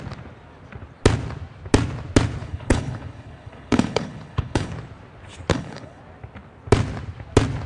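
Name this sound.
fireworks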